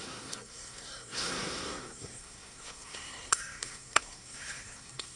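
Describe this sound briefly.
Rustling as leaves and twigs on the forest floor are handled.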